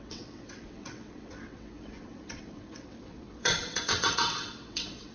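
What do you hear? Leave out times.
Andouille sausage and ground meat frying in a stainless steel pot, the hot fat giving faint, scattered pops.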